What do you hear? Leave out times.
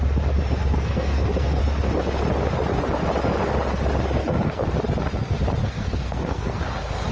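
Long-tail boat engine running steadily under way, with wind buffeting the microphone.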